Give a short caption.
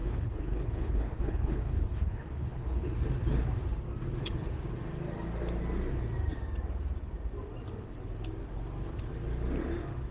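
Steady low rumble, with a few faint light clicks scattered through it.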